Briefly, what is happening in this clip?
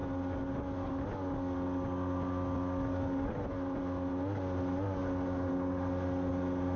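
Water-jet outboard motor running steadily at high revs under load, driving an inflatable boat up a river rapid. Its pitch briefly wavers up and down several times.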